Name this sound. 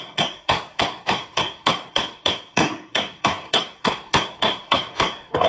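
hammer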